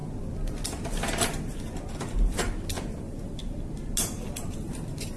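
Scattered light clicks and scrapes of a steel wedge drop clamp being handled as its wedge is slid into the shell around a fiber drop cable, with one sharper click about four seconds in.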